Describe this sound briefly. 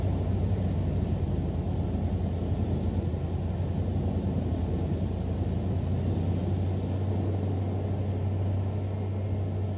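Bruno Titan mobile wood chipper running under load while chipping wood: a loud, steady, low engine drone.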